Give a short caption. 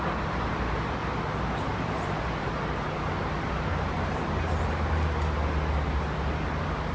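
Steady outdoor background hum of distant traffic.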